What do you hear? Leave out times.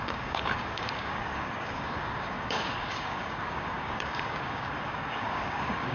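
Sharp knocks of a baseball being hit with a bat and smacking into a leather glove during fly-ball practice.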